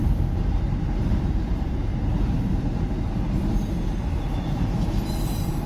A freight train passing a railroad crossing on a local highway. Whistle and crossing gate sounds can be heard, too.